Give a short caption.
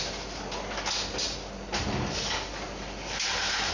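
A full-tower PC case being pushed, rocked and tilted on a kitchen countertop: irregular scrapes and shuffles.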